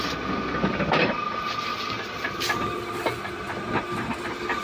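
Paper-cutting guillotine machine running with a steady hum while trimming a stack of notebooks, with one sharp knock about a second in and a few lighter clicks after.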